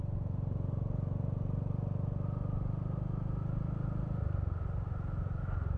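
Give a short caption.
Royal Enfield Hunter 350's single-cylinder engine running steadily while the motorcycle cruises, heard from the rider's seat, its note shifting slightly a few times with the throttle.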